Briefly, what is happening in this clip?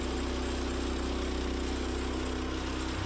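Woodland Mills HM130MAX portable band sawmill's gas engine running steadily.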